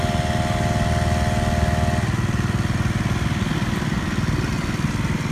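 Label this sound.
brush cutter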